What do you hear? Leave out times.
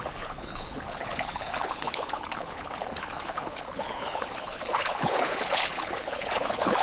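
Stones being handled and set onto a rough stone-and-mud wall.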